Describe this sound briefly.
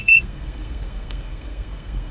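Buzzer of a UNI-T UT256 fork-type clamp meter beeping as its keys are pressed.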